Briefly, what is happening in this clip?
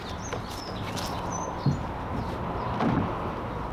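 Scattered wooden knocks and thumps of hardwood log sections being lifted out of a wheelbarrow and set down on the ground.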